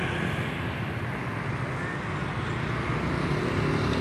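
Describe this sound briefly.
Street traffic: motorcycle engines passing one after another.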